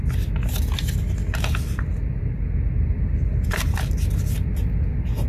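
Paper rustling as a folded instruction pamphlet is handled: a run of short rustles in the first two seconds, then a few more around four seconds in and once more near five and a half seconds.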